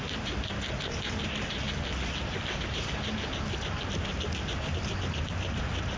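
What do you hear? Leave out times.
Guinea pig chewing blades of para grass: a rapid, continuous run of small crisp crunches.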